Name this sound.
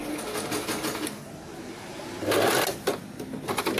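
sewing machine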